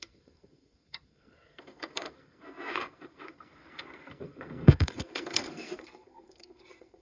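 Handling noise around a VCR and a shelf of VHS cassettes: scattered clicks and scrapes, with a loud cluster of knocks about four and a half seconds in.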